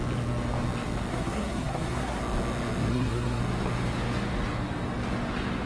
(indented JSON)
{
  "title": "Dragon City Mall, Calgary, AB, Canada - Dragon City",
  "date": "2015-12-08",
  "latitude": "51.05",
  "longitude": "-114.06",
  "altitude": "1062",
  "timezone": "America/Edmonton"
}